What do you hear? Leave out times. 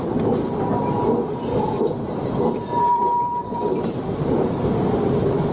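Vintage 1904 tram car running along street track, a steady rattling rumble of wheels on rails.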